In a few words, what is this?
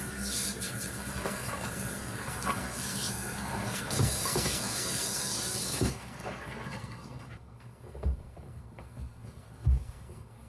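water tap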